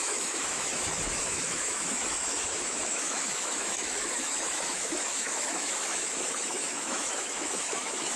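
Steady rushing of wind on the microphone outdoors, with faint splashes from people wading through knee-deep floodwater.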